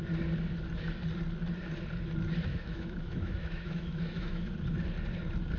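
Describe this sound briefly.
Wind noise on the microphone of a bicycle-mounted action camera, mixed with the tyre and road noise of the moving bicycle and a steady low hum.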